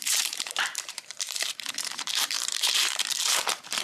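Foil trading-card pack wrapper crinkling and crackling as gloved hands tear it open, a dense run of crackles that is loudest about three seconds in.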